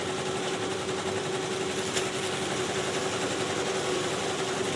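Multi-needle commercial embroidery machines stitching: a steady, fast mechanical clatter with a constant hum.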